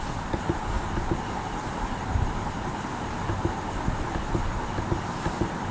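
Steady background hiss and faint hum with irregular soft knocks and clicks scattered throughout.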